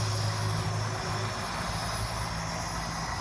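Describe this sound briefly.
Gas burner of a flame treatment machine running with a steady rushing hiss.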